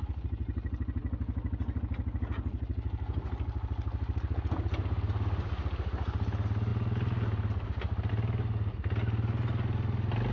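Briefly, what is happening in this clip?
Honda FourTrax 250 ATV's single-cylinder four-stroke engine running under load, its note varying with the throttle, while brush clatters and scrapes against the machine.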